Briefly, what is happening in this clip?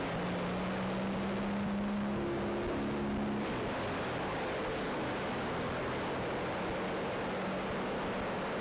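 Loud, steady rushing of fast-flowing floodwater, an even noise without a break.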